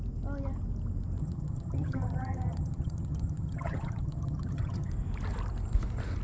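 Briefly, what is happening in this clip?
Shallow water swishing and sloshing around a wader, over a steady low rumble of wind on the microphone.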